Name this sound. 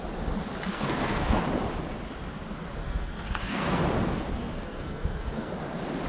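waves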